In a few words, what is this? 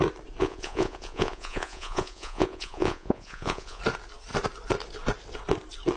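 ice chewing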